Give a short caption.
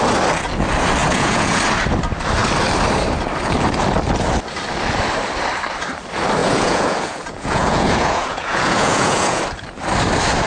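Skis sliding and scraping over hard-packed snow through a run of turns.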